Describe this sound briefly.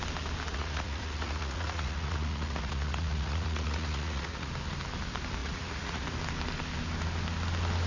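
Steady rain falling, a dense hiss of many small drop ticks, over a low rumble.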